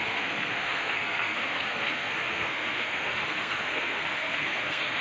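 Heavy rain falling steadily, a dense, even hiss without a break.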